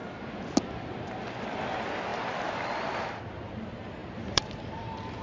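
Ballpark crowd murmur with two sharp cracks. The first comes about half a second in; the second, a little over a second before the end, is the bat hitting a pitch that is grounded to shortstop.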